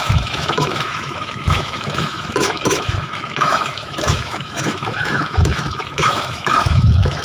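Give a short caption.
Chicken and potato curry bubbling and sizzling in a kadai while a spoon stirs it, scraping and knocking against the pan in many short clicks. A faint steady tone runs underneath.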